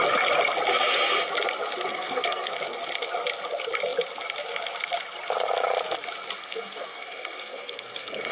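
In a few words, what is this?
water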